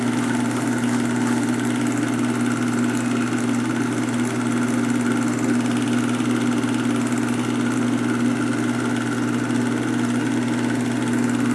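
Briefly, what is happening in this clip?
A film projector running: a steady mechanical hum with a low drone that does not change.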